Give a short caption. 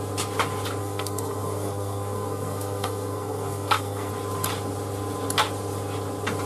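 White Knight C38AW compact reversing tumble dryer running: a steady low motor and drum hum, with light clicks and taps at irregular moments as the laundry tumbles in the drum.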